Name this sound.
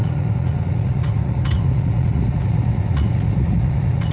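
fire truck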